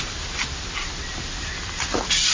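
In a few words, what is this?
shovel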